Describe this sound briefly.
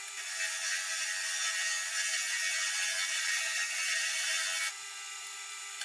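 Wood lathe spinning a celery wood pen blank while a hand-held turning tool cuts it, a continuous scraping of steel on wood that breaks off briefly several times as the tool comes away.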